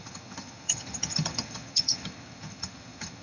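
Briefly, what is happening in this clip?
Typing on a computer keyboard.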